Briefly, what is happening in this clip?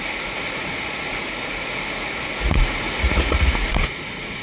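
Whitewater rapid rushing steadily, broken by several sharp knocks.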